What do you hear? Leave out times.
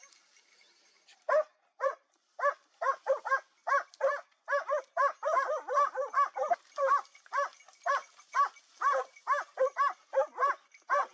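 Hunting dogs barking in a fast, steady run, several voices overlapping at times.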